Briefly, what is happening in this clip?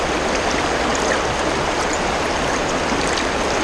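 Steady rush of creek water running through rocky pocket water, with a few faint ticks.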